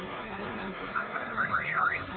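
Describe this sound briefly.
Steady rush of wind and water from a boat under way on the lake, with a faint low engine hum.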